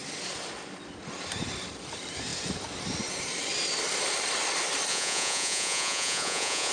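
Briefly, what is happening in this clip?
Traxxas 1/16 Mini E-Revo electric RC truck driving on loose dirt: the motor and gears whine, rising and falling with the throttle, over the hiss of the tyres.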